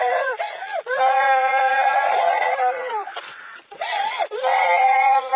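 A young child crying in long, high-pitched wails. One wail is held for about two seconds, and the crying breaks off briefly about two-thirds of the way through before starting again.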